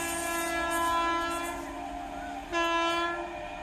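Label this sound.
train horn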